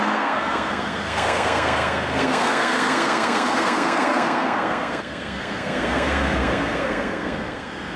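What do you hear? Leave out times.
Hyundai Sonata taxi driving slowly through an underground parking garage, its engine and tyres running steadily on the smooth floor.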